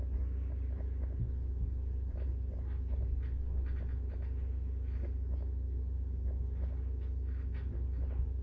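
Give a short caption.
Steady low electrical hum with several even tones, from the recording setup. Scattered soft clicks sound over it.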